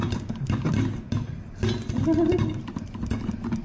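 Popcorn popping inside a covered stainless steel saucepan, many sharp pops in quick, irregular succession, while the pan is shaken back and forth over the gas burner and the corn rattles inside.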